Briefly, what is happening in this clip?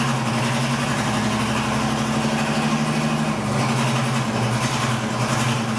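Small locomotive's engine being started.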